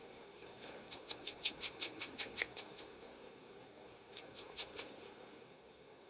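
Fast scratching strokes over a dry, dandruff-flaked scalp through thick curly hair, about five a second and growing louder for a couple of seconds. After a short pause come three more strokes.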